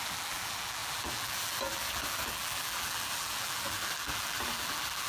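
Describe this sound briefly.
Lamb and diced cabbage sautéing in a granite-coated pot with a steady sizzle.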